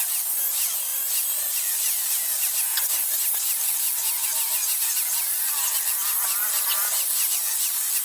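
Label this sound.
power tool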